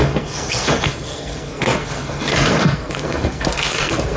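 Small cardboard toy box and its paper insert being handled and opened: a few short scrapes, rustles and clicks of cardboard and paper.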